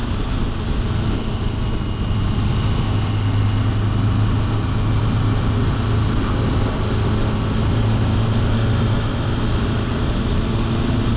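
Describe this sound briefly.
Kawasaki Concours ZG1000 motorcycle's inline-four engine running while riding along, with heavy wind rush.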